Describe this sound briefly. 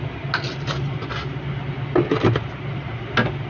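Kitchen cookware sounds: scattered sharp clinks and knocks of a pot and utensils over a steady low hum.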